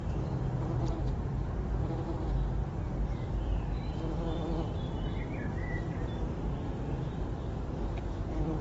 Sunday. This family grave has 8 Greek columns, not too high, around an octagonal shaped lawn of bright yellow flowers. Different bees buzz around collecting pollen in the sun, red bottomed, black and yellow stripped. The first train is one of the new S-Bahn designs, sadly not as interesting sounding as those being replaced.